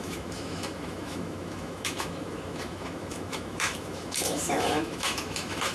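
Small scissors snipping the plastic wrapping of a small boxed case: a few faint scattered clicks, the sharpest about three and a half seconds in, followed by a brief rustle of plastic.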